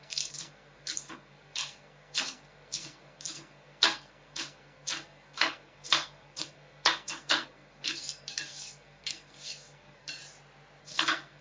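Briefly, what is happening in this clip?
Metal spatulas chopping and smashing on a steel rolled-ice-cream cold plate.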